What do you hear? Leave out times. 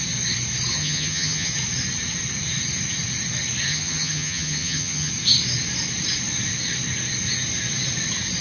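Crickets and other night insects trilling steadily, high-pitched and faint, with a scatter of short chirps.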